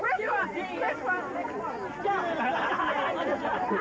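Chatter of a group of people talking over one another, several voices at once with no single clear speaker.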